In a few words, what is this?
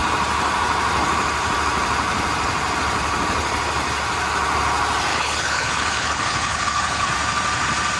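tractor engine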